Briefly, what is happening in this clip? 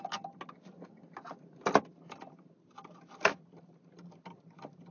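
Handling clicks and taps of 3D-printed plastic parts, tyres and metal axles being fitted together by hand, irregular and scattered.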